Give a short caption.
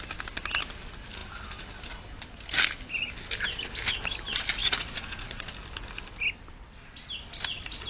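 Ducks pecking and tearing at leaves: frequent short clicks of bills snapping and leaves rustling, with short high bird chirps throughout.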